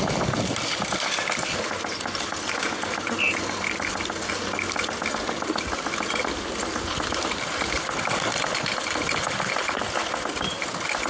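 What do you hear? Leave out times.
Mountain bike rolling along a dirt singletrack, with tyre noise on the trail and rapid small clicks and rattles from the bike.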